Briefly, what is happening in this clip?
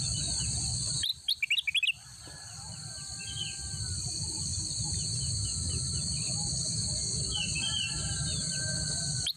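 A caged kutilang emas bulbul singing close by.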